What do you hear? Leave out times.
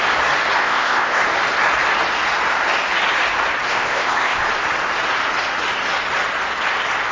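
Audience applauding steadily, a dense wash of clapping.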